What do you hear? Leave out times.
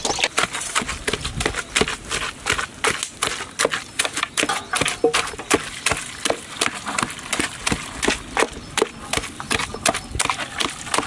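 Wooden-handled masher pounding boiled mutton and lentils for haleem in a large pot.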